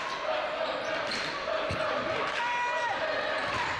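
Basketball game sounds on a hardwood gym floor: a ball bouncing and a sneaker squeak lasting about half a second past the middle, over steady crowd noise in a large, echoing gym.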